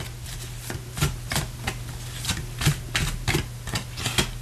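Tarot cards being drawn from the deck and laid down on a desk mat: a run of light, irregular taps and flicks, about two or three a second.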